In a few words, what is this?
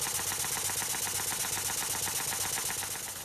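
model steam engine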